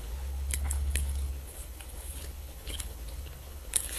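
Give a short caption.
Close-miked chewing and biting of roast chicken and fresh cucumber-tomato salad, with wet mouth sounds and scattered crisp crunches and clicks. A steady low hum sits underneath.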